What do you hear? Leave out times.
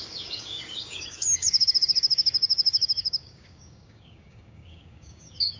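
Several songbirds singing.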